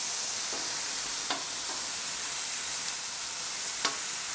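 Oiled vegetable pieces (mushrooms, zucchini, snack peppers) sizzling steadily on a preheated cast-iron griddle plate, frying hard. A few sharp clicks sound over the sizzle, the loudest about four seconds in.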